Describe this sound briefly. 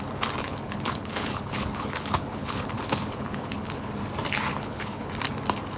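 Translucent sticker packets and paper crinkling and rustling as they are handled.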